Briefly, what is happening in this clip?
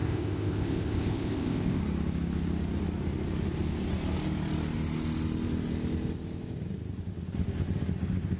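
Fuso self-loader truck's diesel engine labouring uphill under the weight of an excavator, its note rising and falling in pitch as it revs.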